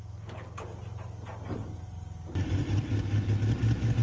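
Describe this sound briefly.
Big-rig diesel engine idling under an open hood.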